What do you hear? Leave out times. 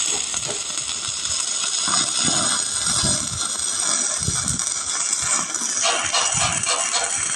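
Stick-welding arc burning on a pipe joint.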